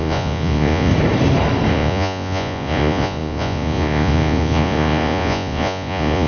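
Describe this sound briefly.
A 15-car JR East E233 and E231 series electric train departing, its cars moving past with wheels clattering over the rail joints.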